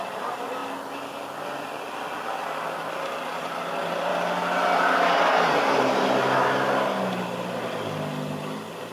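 A vehicle passing by, its engine hum and tyre noise swelling to a peak a little past the middle and then fading away.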